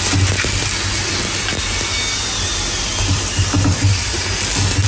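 Aloo paratha frying faintly in ghee in a pan, a soft steady sizzle, while a steel spoon spreads the ghee over it with a few light clicks.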